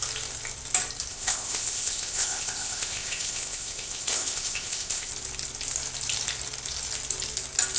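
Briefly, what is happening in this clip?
Coated paneer sticks deep-frying in hot oil in a metal kadai, a steady crackling sizzle.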